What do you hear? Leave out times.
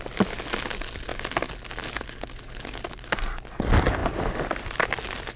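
Gym chalk being crushed by gloved hands: dense crunching and crumbling.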